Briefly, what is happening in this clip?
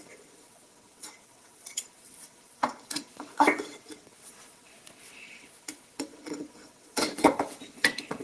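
Small painted steel toy snow plow parts clinking and knocking as they are handled and set down on a wooden workbench: a scattered series of light metallic clicks and taps.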